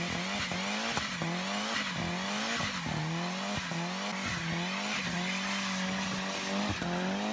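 Saab 9-5 wagon doing a front-wheel burnout: the front tyres spin and squeal while the engine is held at high revs. The engine note dips and climbs back over and over, about once or twice a second.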